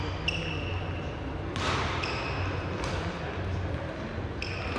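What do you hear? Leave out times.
A badminton singles rally.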